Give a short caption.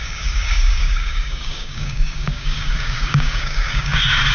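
Skis sliding and scraping over packed snow, with wind rumbling on the microphone.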